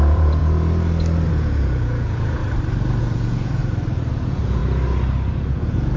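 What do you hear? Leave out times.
A motorcycle being ridden.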